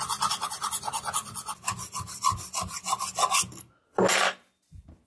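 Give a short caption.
Hand file rasping back and forth along the edge of a brass butterfly-knife handle clamped in a vise.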